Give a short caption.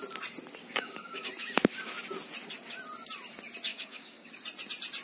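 Steady high-pitched insect drone, like crickets or cicadas.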